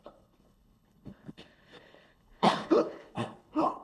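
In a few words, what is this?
person choking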